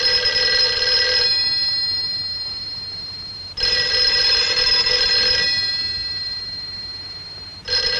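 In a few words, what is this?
telephone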